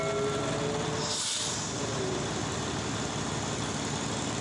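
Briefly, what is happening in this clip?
Engines running at a road-repair site: a steady engine drone.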